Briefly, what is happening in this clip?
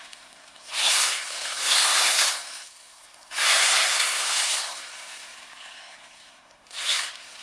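Traxxas Slash 4x4 Ultimate RC truck's brushless electric motor whining in repeated bursts as it is throttled up and down, with tyre noise on asphalt.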